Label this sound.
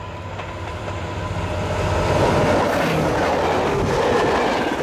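passenger train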